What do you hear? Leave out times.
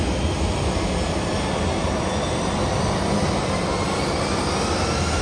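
Jet airliner engines running.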